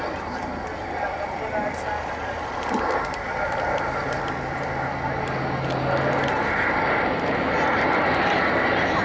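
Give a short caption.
Airbus A400M Atlas's four Europrop TP400 turboprops and eight-bladed propellers in a low flypast.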